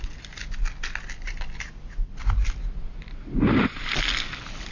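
Skis crunching and scraping over packed snow in quick irregular crackles, then a louder rush of skis and spraying snow about three and a half seconds in as the skier takes off and passes close by.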